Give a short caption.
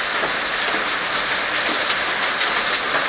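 Water from a turtle tank's filter splashing and pattering steadily onto the water surface, with a constant crackle of small drops.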